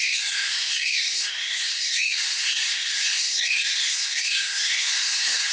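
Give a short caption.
Cockatiel chicks begging to be fed.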